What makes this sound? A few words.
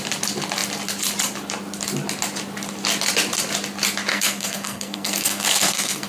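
plastic packaging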